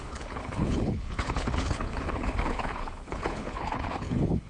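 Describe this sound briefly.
Downhill mountain bike ridden fast over rough dirt trail: a steady clatter of chain, suspension and tyres, with many sharp knocks from roots and rocks and wind buffeting the microphone. The clatter drops away briefly a few times.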